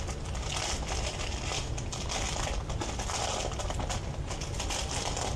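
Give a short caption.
Small plastic bags of diamond-painting drills being handled and crinkled, with light clicking of the drills shifting inside.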